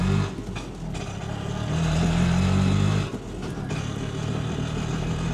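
Auto-rickshaw engine running, its pitch rising twice as it revs up and dropping back, then running steadily.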